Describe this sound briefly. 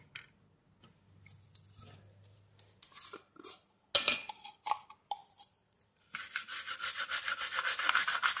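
A toothbrush scrubbing the surface of a printed circuit board, its bristles rasping in quick back-and-forth strokes.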